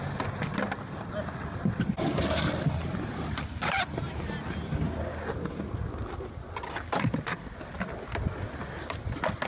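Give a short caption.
Skateboards on concrete: wheels rolling, broken by several sharp clacks of boards popping and landing.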